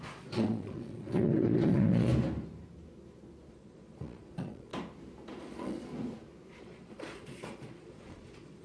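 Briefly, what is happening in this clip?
A young kitten moving about in a dry ceramic bathroom sink: scattered light knocks and scrapes against the basin.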